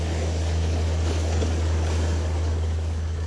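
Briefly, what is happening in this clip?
Waves washing and breaking against the rocks of a jetty, over a steady low hum.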